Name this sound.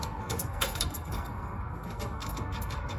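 ignition lock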